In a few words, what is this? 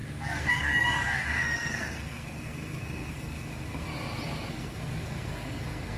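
rooster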